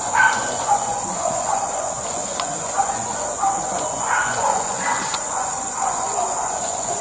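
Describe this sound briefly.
Steady high-pitched drone of forest insects.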